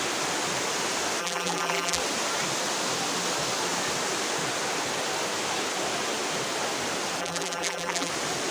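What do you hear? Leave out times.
Small waterfall cascading over rocks, a steady, unbroken rush of falling water.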